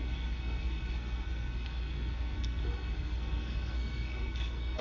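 A steady low hum, with a faint click about two and a half seconds in.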